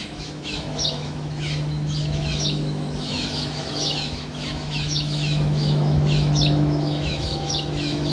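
Small birds chirping repeatedly in short, quick falling notes, several a second, over a steady low hum.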